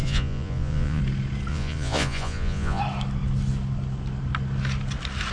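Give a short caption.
Hard plastic fish-measuring board and gear being handled on a kayak.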